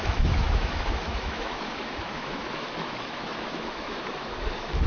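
Steady rushing of a mountain stream, with a low rumble at the start and again near the end.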